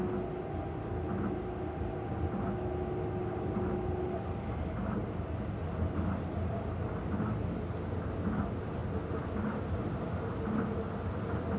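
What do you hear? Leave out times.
Tokyo Monorail 2000 series train running at speed, heard from inside the car: a steady rumble on the guideway with a steady electric whine.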